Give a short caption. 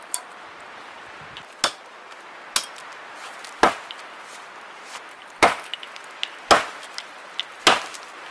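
Axe chopping into small birch trunks.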